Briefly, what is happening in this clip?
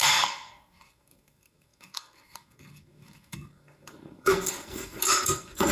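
An aluminium drink can's ring-pull cracked open with a brief hiss.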